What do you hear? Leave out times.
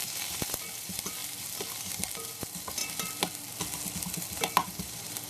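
Sliced onion, ginger and minced garlic sizzling in hot sesame oil in an enamel pot, with scattered clicks of a utensil stirring against the pot.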